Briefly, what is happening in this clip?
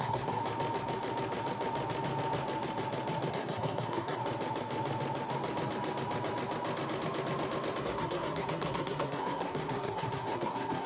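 CNY E960 embroidery machine stitching a design: a continuous rapid needle chatter over a steady motor whine that shifts slightly in pitch now and then.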